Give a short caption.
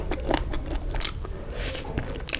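Chewing and biting on saucy chilli chicken wings, with many irregular sharp crunches as the meat is pulled from the bone.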